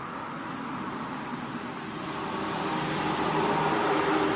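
Engine of a passing motor vehicle, getting a little louder toward the end, over a steady high-pitched hiss.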